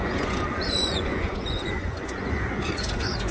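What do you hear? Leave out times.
A few short, high bird chirps over a steady rushing background of wind and water.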